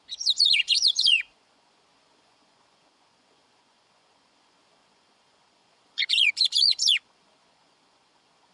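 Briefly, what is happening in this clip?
Black-throated saltator (bico-de-pimenta) singing.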